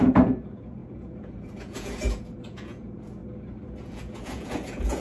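Kitchen handling noises: a burst of clatter and rustling at the start, then a couple of short knocks and rustles about two and four and a half seconds in.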